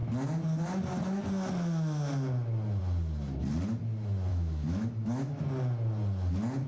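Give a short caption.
Seat Ibiza 6K1's 1.4-litre, 44 kW four-cylinder petrol engine revved repeatedly at standstill, heard from the exhaust. It makes about six rising-and-falling revs.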